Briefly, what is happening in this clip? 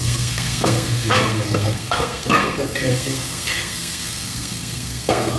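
Potato pieces sizzling in hot oil in a shallow steel pan, with a metal spatula scraping and knocking against the pan as they are stirred, about ten strokes in all.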